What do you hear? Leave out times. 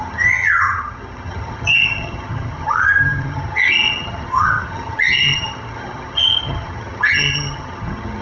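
African grey parrot whistling: a string of short whistles, most of them quick upward slides.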